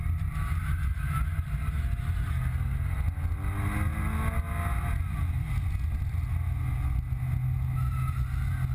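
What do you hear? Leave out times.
2005 Porsche 997 Carrera 2's flat-six engine heard from inside the cabin at track speed, its pitch climbing several times under hard acceleration, each climb broken off by a gear change, over a steady low road rumble.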